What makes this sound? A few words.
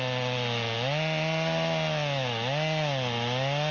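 chainsaw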